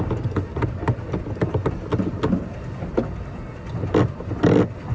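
Gym background noise: irregular knocks and taps, several a second at first and sparser later, over a steady low hum.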